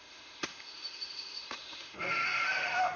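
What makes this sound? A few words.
axe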